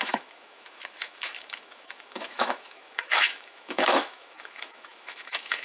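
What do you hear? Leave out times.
Plastic wrapper on a 1994 Flair baseball card pack crinkling and tearing as it is peeled open. It is preceded by light clicks and snaps of cards and the pack being handled.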